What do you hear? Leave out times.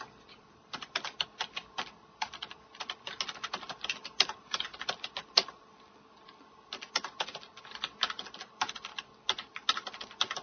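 Typing on a computer keyboard.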